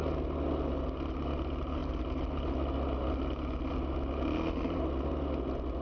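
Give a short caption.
Enduro motorcycle engine running at a steady riding pace, its speed rising and falling slightly, heard from a camera on the bike, with a heavy low rumble of wind on the microphone.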